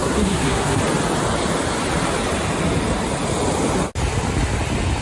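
Ocean surf washing steadily onto a sandy beach, with wind rumbling on the microphone. The sound cuts out for an instant about four seconds in, then resumes with a heavier low rumble.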